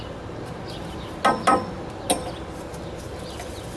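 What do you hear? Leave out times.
A few sharp clicks and knocks as the replacement heat transfer valve (heater coolant valve) and its hoses are handled and fitted in the engine bay.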